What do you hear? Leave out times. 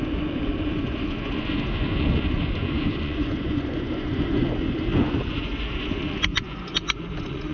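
Steady wind and rolling rumble from riding a bicycle.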